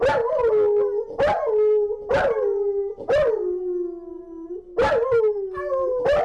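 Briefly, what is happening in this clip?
A husky-type dog howling along with a man who howls with it: repeated howls that start sharply and slide down in pitch, some held long and steady.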